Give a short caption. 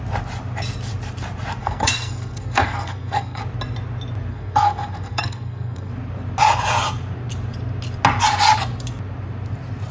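Metal tongs and a knife clinking and scraping against a griddle plate and a ceramic plate as cooked chicken pieces are lifted across: a string of separate short clicks and scrapes.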